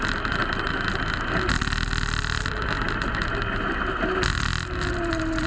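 Go-kart engine running while the kart laps the track, its pitch rising as it accelerates early on and dropping off about four and a half seconds in as it slows for a corner.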